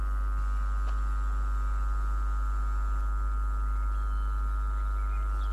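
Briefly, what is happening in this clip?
Rails singing ahead of an approaching Class 66 diesel freight train: a steady, high, multi-pitched ringing over a low rumble.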